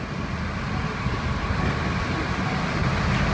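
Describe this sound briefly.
Steady rumble of running vehicle engines and road traffic, mostly low and deep, growing slowly louder.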